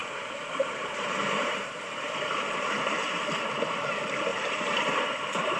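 Small waves lapping and washing in shallow sea water: a steady rushing noise.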